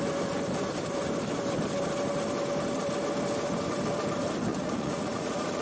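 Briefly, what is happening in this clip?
A 1904 Panhard et Levassor's 3.8-litre four-cylinder engine and drive running steadily at road speed, with a steady high whine held throughout.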